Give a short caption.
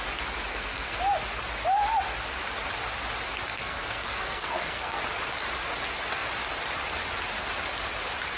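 Tropical forest ambience: a steady even hiss.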